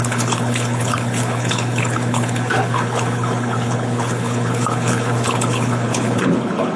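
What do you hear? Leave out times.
Drinking-fountain water running and dripping, with scattered small clicks and splashes.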